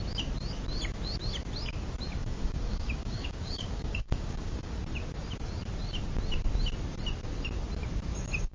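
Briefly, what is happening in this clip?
Bird chirps: short, high, slightly falling calls repeated in quick runs over a faint low background rumble.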